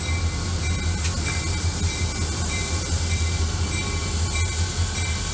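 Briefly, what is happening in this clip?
Two EMD SD40-2 diesel-electric locomotives approaching slowly under power, their two-stroke V16 engines running with a deep steady drone that grows as they near. Thin steady high tones ring above the engine sound.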